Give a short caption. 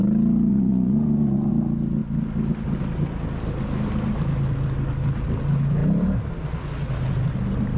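ATV engine under heavy throttle while riding through deep mud and water.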